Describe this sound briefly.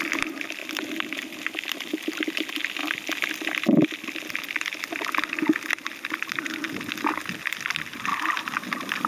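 Underwater sound through a submerged action camera: a muffled wash of water crowded with a continuous crackle of small clicks, and a few louder thumps.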